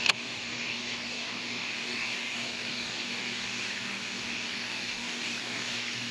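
A sharp click from a baitcasting reel just after the start as the bait is cast. Then a steady hiss with a low hum while the lure is reeled in.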